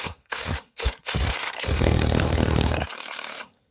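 Cordless impact wrench with a 7 mm Allen socket loosening the lower brake caliper bolt. It gives a few short trigger bursts, then hammers steadily for about two seconds as the bolt breaks loose, then runs on more quietly briefly and stops.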